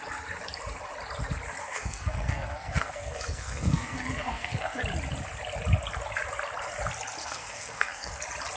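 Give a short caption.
Steady splashing and sloshing of water from masses of catfish churning at the surface of a crowded tarpaulin pond, with a few dull knocks and low bumps.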